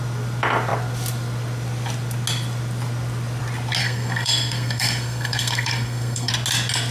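A metal spoon clinking and scraping against a small glass dish as unflavoured gelatin and water are stirred together, in irregular taps that start about half a second in, with the loudest clinks near the end. A steady low hum runs underneath.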